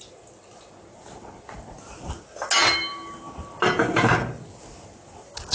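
Metal lid being put on a saucepan. A sharp ringing clink about three seconds in is followed about a second later by a shorter scraping clatter as the lid settles onto the rim.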